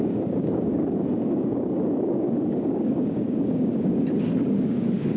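Steady wind rumbling on the microphone over the rush of sea water along a moving ship's hull, with a brief hiss about four seconds in and again near the end.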